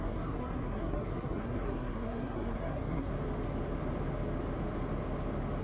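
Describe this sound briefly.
Two electric bathroom fan heaters running together, a steady whirring rush with a low motor hum, mixed with the even hiss of falling rain.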